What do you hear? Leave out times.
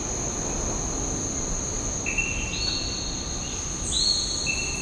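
Tropical forest ambience.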